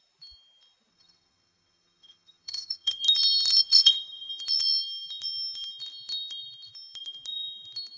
After 12 years it was time to contribute to this wonderful website. Some recordings of my mother's wind chimes.
They are wooden, metal, or plastic and i recorded them with a sm7b, focusrite preamp. unedited and unprocessed, though trimmed.
I'll try to record them all.